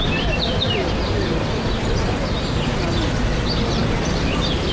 Baixa de Lisboa
A soundscape piece made of field recordings in the area, encompassing the subway station, the ferry boat harbour, the street market, the cafes...It goes from downtown Lisbon to Principe Real
Portugal, European Union, 22 March